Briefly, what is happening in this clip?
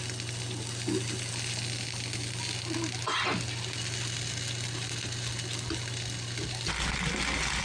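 Frying pan of bean sprouts, onion and pan-fried tofu cooking.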